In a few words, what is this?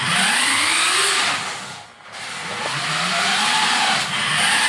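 RC car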